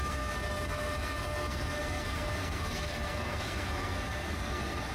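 NJ Transit ALP-46A electric locomotive pulling a passenger train along the track: a low rumble with a steady whine of several tones over it, slowly fading as it moves away.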